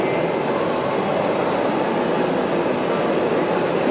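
Steady whirring din of RC model construction machines' electric motors and hydraulic pumps, with a thin high whine that comes and goes.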